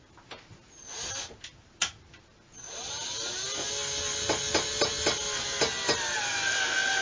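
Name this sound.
drill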